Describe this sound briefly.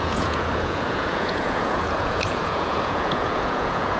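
Steady rush of flowing creek water.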